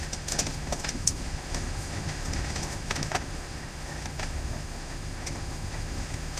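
Land Rover engine running with a steady low drone as the vehicle crawls along a rough, overgrown track. Irregular sharp clicks and knocks come over the top of it.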